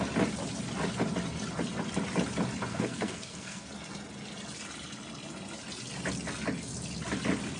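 Water from a shower hose running into the wash tub of a twin-tub portable washing machine, filling it and splashing among the clothes.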